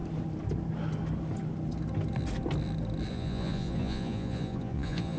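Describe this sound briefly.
Boat engine running steadily in reverse, backing down on a hooked tuna, with a low steady hum and a few light clicks.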